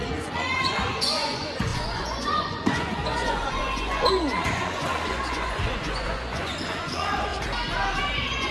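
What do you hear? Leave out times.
Basketball game in a gym: a ball bouncing on the hardwood court under a steady din of spectators' and players' voices, echoing in the large hall.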